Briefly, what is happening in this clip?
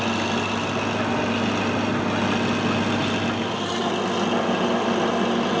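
Fiat Allis AD14-C crawler dozer's diesel engine running steadily under load as the blade pushes soil over hard ground.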